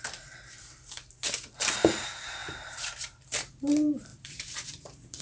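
A tarot deck being shuffled by hand: quick papery snaps and card slides, with a short hummed 'mm' of a voice about three and a half seconds in.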